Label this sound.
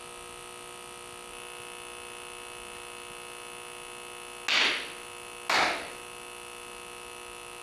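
clapping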